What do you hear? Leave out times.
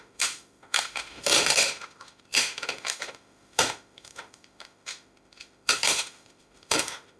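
Plastic magnetic building tiles clicking and clacking, irregular and often in quick clusters, as they snap together and are set down on a wooden table.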